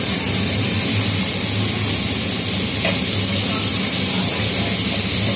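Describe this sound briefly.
Diced vegetables sizzling steadily as they sauté in a metal kadai.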